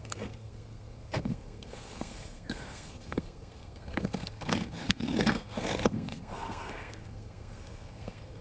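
Scissors scraping and cutting through the packing tape on a cardboard box, with irregular clicks, scrapes and crackles of the cardboard, busiest about halfway through.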